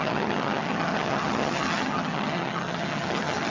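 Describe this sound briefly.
A pack of Pure Stock race cars' engines running hard as the field laps the oval, a loud, steady mix of several engines at once.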